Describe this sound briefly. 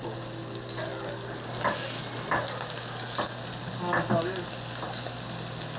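Food sizzling on a hot street-stall griddle.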